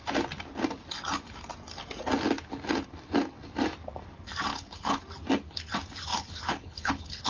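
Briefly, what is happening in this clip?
Thin sheets of ice being bitten and chewed close to the microphone.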